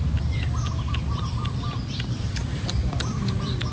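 Two short runs of quavering bird chirps, about half a second in and again about three seconds in, over scattered sharp clicks and a steady low rumble.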